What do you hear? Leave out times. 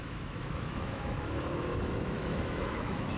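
Kymco Like 125 scooter riding through city traffic.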